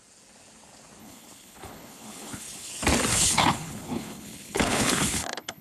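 Mountain bike ridden down a dirt trail and passing close by: faint rolling noise that grows into two loud rushes of tyre and bike noise, about two and a half and four and a half seconds in, then cuts off suddenly.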